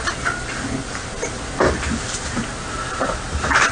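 A single sharp clack about two seconds in, from the power supply's test leads and banana plugs being handled as they are hooked up, over steady low background noise.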